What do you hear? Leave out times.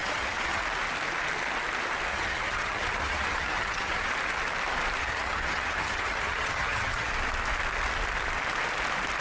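Large crowd applauding, a dense, steady ovation that goes on without a break.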